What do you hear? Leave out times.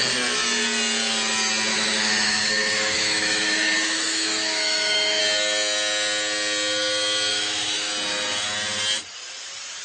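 A power saw cutting out a faceplate, its motor running with a steady pitch that sags and recovers as it works through the cut.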